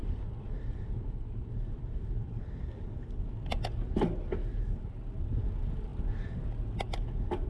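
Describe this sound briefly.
Wind rumbling on a bicycle-mounted action camera's microphone while riding on asphalt.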